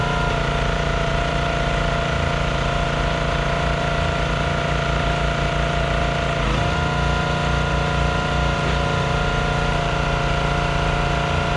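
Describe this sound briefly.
Small gas engine of a Performance Built hydraulic log splitter running steadily.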